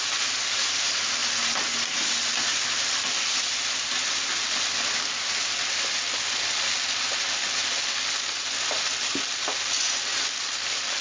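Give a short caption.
Chicken, onion and corn with ketchup sizzling steadily in a nonstick frying pan while being stir-fried with a spatula, with occasional short scrapes and taps of the spatula against the pan.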